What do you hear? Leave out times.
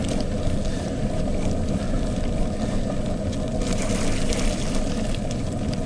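Wind buffeting the microphone of a camera on a moving bicycle: a steady low rumble mixed with tyre noise on wet, slushy asphalt.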